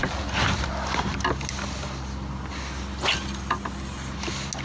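Scattered light clicks and knocks of fishing tackle and the boat being handled, over a low steady hum; the sharpest clicks come about one and a half seconds in and near the end.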